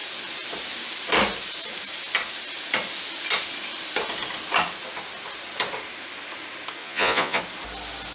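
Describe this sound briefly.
Cookie batter sizzling in a hot metal nut-cookie mold on a gas burner, with sharp metal clinks and knocks from the mold and a spoon.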